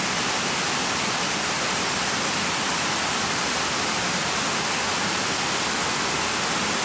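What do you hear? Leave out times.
Crystal Cascade, a tall mountain waterfall, rushing with a loud, steady, unbroken sound of falling water.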